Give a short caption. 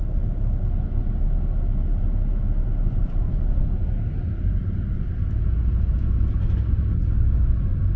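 City bus interior while the bus is moving: a steady low rumble of engine and road noise, with a faint steady tone higher up.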